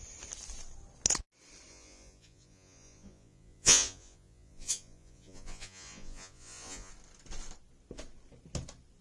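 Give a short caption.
Toy cap guns firing.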